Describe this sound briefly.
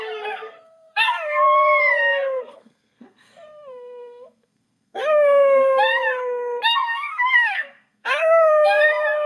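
A small black-and-tan dog howling: about five long howls with short breaks between them, each sliding slowly down in pitch with warbling breaks in the voice. The third is much fainter than the rest.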